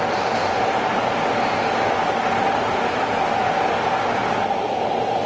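Steady, unchanging noise with a strong hum in the middle register, like a fan or ventilation running.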